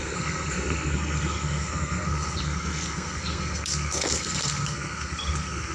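Shallow water sloshing faintly around someone wading, with one short splash a little over four seconds in.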